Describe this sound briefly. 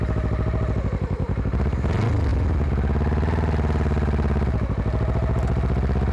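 Kawasaki Ninja 250 FI's parallel-twin engine heard through a Yoshimura carbon-fibre exhaust, recorded right beside the muffler while riding. The exhaust note climbs and drops several times as the throttle is worked.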